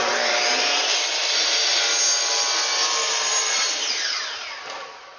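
Sliding compound miter saw starting and cutting through wooden crown molding for about four seconds, then winding down with a falling whine once the blade is released. A couple of light knocks follow near the end.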